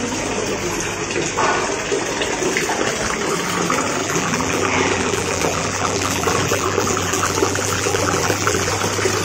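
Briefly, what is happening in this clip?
Water from a small decorative waterfall trickling steadily over model rocks.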